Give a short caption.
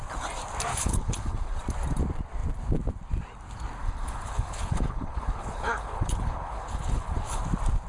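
Dogs moving about on grass.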